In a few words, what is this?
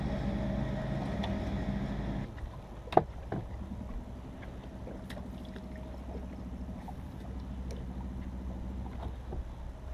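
trolling motor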